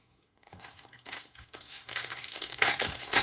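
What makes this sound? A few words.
card pack wrapper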